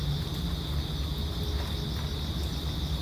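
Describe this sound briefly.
Crickets trilling steadily over a low steady hum.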